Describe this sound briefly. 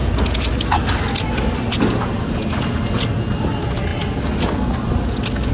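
Irregular light clinks and jingles like small metal items or keys jangling, many sharp ticks scattered throughout, over a steady low hum.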